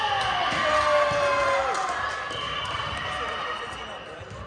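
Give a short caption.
Indoor volleyball rally in an echoing sports hall: the ball thudding off players' arms and hands.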